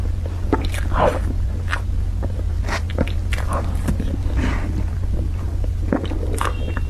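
Close-miked mouth sounds of chewing soft cream cake, heard as a dense string of short clicks, over a steady low hum.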